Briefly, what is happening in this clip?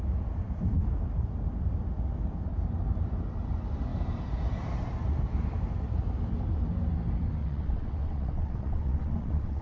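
Steady road and tyre noise with engine rumble heard inside a car's cabin at freeway speed, heaviest in the low end.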